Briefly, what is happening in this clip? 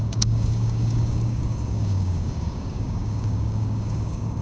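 A steady low mechanical hum under faint outdoor noise.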